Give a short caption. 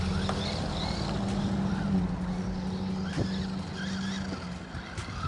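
A 1:18 scale RC truck's small brushed 380 electric motor whining in short rises and falls as it drives on wet pavement, over the steady low hum of a passing car.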